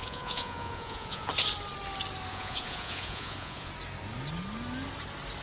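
A siren-like wailing tone that slides slowly down in pitch and starts to rise again near the end, over a steady low hum.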